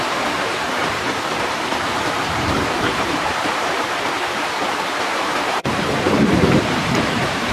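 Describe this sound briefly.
Steady rushing of flowing river water, with a few faint rustles over it. The noise dips for an instant several times.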